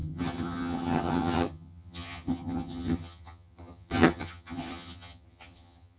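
A blade slitting the packing tape along a cardboard shipping box, a steady scrape for about two seconds, then cardboard flaps and tape rustling and knocking as the box is pulled open, with one sharp knock about four seconds in.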